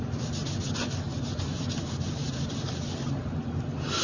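Cotton pad rubbing over a metal nail stamping plate to wipe it clean, a fast run of light scrubbing strokes that stops shortly before the end.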